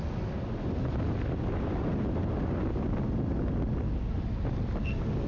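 Strong wind buffeting the camera microphone, with surf washing through the shallows beneath it.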